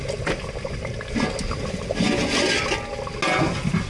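Cooking liquid sloshing and bubbling in a clay cooking pot, with a sharp knock about three and a half seconds in and a lighter one near the start.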